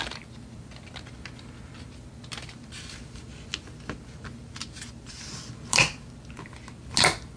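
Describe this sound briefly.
Soft, clicky slime being poked and pressed by fingers. First a faint squishy rustle.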